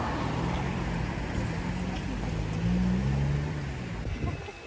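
Road traffic: a car driving past on a city street, with tyre noise and a low hum that swell about three seconds in and fade away near the end.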